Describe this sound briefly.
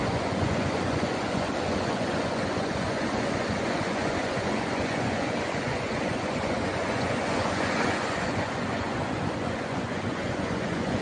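Ocean surf breaking and washing up a sandy beach, a steady rushing wash.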